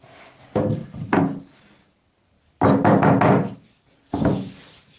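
Pieces of MDF board knocking against each other and the wooden workbench as a jigsawn cut-out and offcut strips are handled: two knocks, then a quick run of four or five louder ones, then one more near the end.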